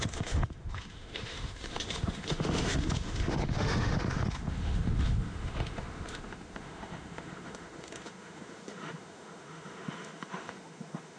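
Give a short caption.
Handling and movement noise from a moving body-worn camera.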